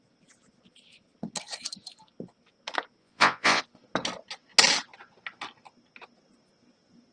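A quick run of sharp clicks and clinks as an iPhone 6 Plus logic board and small hard tools are handled and set down on the workbench close to the microphone, loudest in the middle and dying away about two-thirds of the way in.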